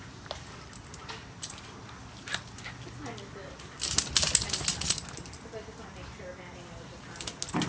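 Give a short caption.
Two poodles playing on wet concrete: scattered clicks and scuffs throughout.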